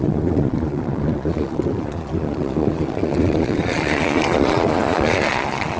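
Wind buffeting the phone's microphone over a low rumble, swelling into a louder hissing rush from about four seconds in.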